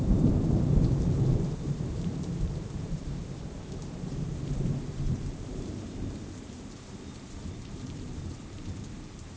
A strong thunder storm passes over the island of Bermuda in the Atlantic Ocean at 4:00am. Ten thunderbolts of varying intensity can be heard against a backdrop of falling rain and singing treefrogs. Useful for tropical sounding rain storm.
deluge, downpour, field-recording, lightning, nature, rain, rain-storm, storm, thor, thunder, thunder-storm, thunderstorm, tree-frogs, tree-frogs-singing, tropical, tropical-thunder, tropical-thunder-storm, weather